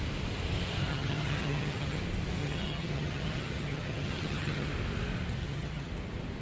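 Large diesel coach engine idling: a steady low rumble with an even hiss over it.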